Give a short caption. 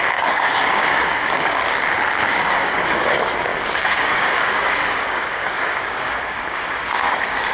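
Ice hockey skates scraping and carving the ice in a steady hiss, with a few sharp clacks of sticks on pucks.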